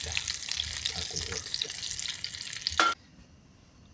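Kushiage skewers deep-frying in hot oil: a steady crackling sizzle that ends abruptly with a short knock about three seconds in, leaving a much quieter background.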